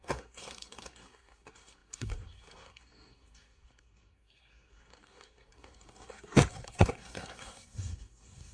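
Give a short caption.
Snack packages being handled and packed into a cardboard shipping box: plastic wrappers crinkling and cardboard boxes rustling and knocking against each other in irregular bursts.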